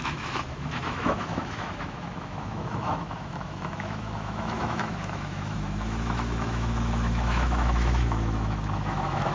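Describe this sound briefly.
Car engines labouring up a loose gravel slope, with tyres crunching and spinning on the surface.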